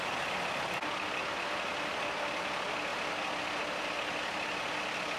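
Heavy engine idling steadily under a constant hiss. About half a second in there is a click, and the hum shifts to a higher pitch.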